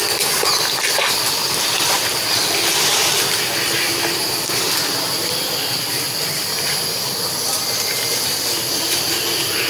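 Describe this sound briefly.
Forest ambience with a steady high insect drone. A few short crackles and clicks like twigs and dry leaves stirring sound over it.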